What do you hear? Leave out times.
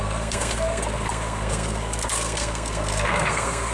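JCB 3DX backhoe loader's diesel engine running steadily while the backhoe arm digs and dumps soil. There are a few short knocks and clunks.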